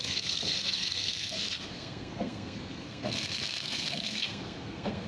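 Hand pallet jack being worked to shift a heavy band-saw head into place: two hissing bursts, one about a second and a half long near the start and a shorter one past the middle, over light scrapes and knocks.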